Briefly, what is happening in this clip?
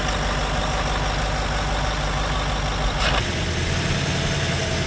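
Range Rover L322's engine running at low speed as the SUV crawls over grass and leaves off-road, heard from outside the vehicle.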